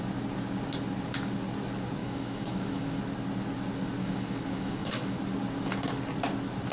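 Several short, sharp clicks of a computer mouse, spread unevenly, over a faint steady low hum.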